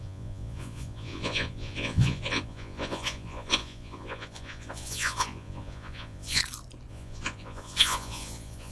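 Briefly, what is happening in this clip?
Close-miked mouth sounds of eating soft chocolate mousse cake and ice cream: wet chewing and lip smacks with frequent sharp clicks, over a steady low hum.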